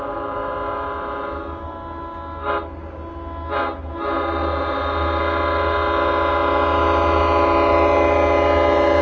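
LIRR EMD diesel locomotive approaching with its air horn sounding a multi-tone chord, with two short blips about a second apart near the middle, and the horn growing louder as the train nears, over a rising low rumble from the locomotive.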